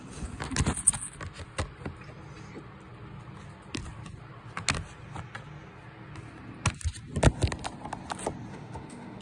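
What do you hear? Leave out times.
Handling noise: scattered taps, knocks and scrapes from a tabby cat moving in a plastic laundry basket and pawing right at the phone.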